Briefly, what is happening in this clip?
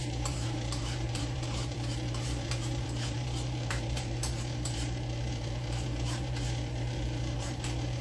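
Chopped onions sizzling in oil in a pan over a low flame, with fine crackles throughout over a steady low hum.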